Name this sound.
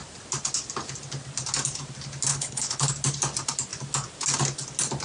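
clicking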